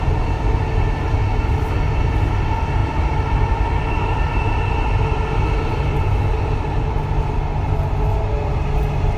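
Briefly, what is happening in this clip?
Dubai Metro train running through a tunnel, heard from inside the front car: a steady rumble of wheels on rails with a whine that drifts slightly up and down in pitch.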